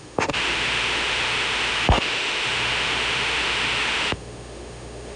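A steady hiss that switches on and cuts off abruptly, lasting about four seconds, with one sharp thump about one and a half seconds in.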